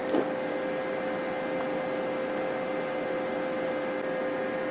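Steady electrical hum from a rack of powered audio equipment: a constant mid-pitched tone with fainter steady overtones over a light hiss.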